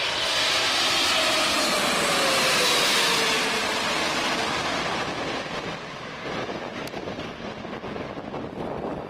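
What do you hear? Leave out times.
Boeing 777-300ER's twin GE90 turbofans on final approach.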